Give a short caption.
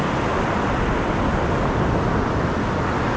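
A car driving along a road: steady tyre and road noise mixed with a rush of wind, swelling a little now and then.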